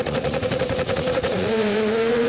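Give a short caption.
A car engine accelerating hard.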